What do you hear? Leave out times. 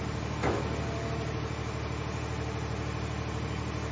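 Scrap car-shell baler's hydraulic power unit running steadily while it works the grab arm.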